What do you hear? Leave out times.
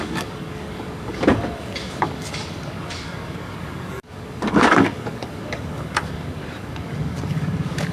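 Car door handle clicking as the door is opened.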